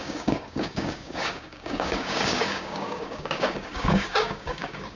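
Cardboard shipping box being handled and opened by hand: flaps rustling and scraping, with several sharp knocks and clicks.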